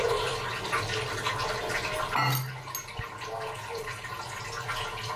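Gas stove burner hissing steadily under an empty kadai that is heating up, with one sharp knock about two and a half seconds in.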